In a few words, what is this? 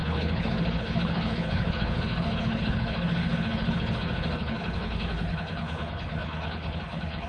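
motorcycle engine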